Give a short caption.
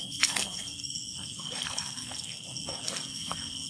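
Steady high-pitched chorus of night insects, one of them trilling rapidly, with scattered rustles and steps in dry grass.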